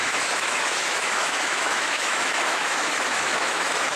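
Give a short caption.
Audience applauding.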